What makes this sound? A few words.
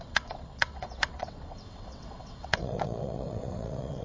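gas grill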